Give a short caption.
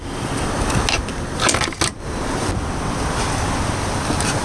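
Scattered clicks and knocks of a hand moving hoses and parts in a car's engine bay, over a low wind rumble on the microphone.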